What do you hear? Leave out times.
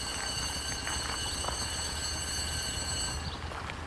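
Outdoor ambience at a level crossing with the barriers down: a steady high-pitched whine made of several thin tones over a low hum, with scattered light ticks.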